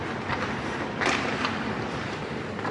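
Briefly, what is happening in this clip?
Irregular sharp knocks and clacks of play in a team game.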